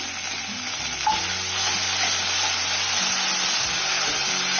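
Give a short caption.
Thoothuvalai leaves and stems sizzling as they hit hot oil in a nonstick pan.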